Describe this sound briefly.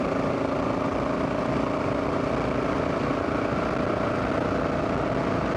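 Motorcycle engine running at a steady cruising speed, its note holding even, under a steady hiss of wind and road noise.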